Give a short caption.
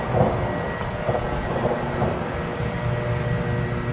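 Rattling and scraping as a 12-volt lead-acid battery and its terminal hardware are handled in a generator's battery compartment.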